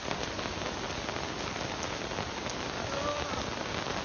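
Steady rain falling on hard surfaces: an even hiss with scattered drop ticks.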